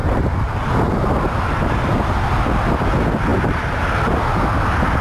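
Wind buffeting the microphone of a bike-mounted camera while riding, over a steady rush of traffic from the freeway running beside the path.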